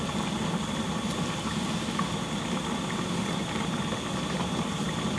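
Spicy mackerel and radish braise bubbling at a steady boil in a pot under a glass lid. These are the final minute or two of boiling that finish the dish.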